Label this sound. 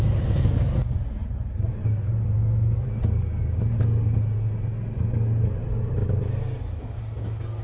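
engine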